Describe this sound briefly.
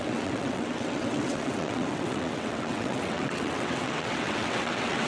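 Steady hiss of rain and wind outdoors, with a few faint ticks.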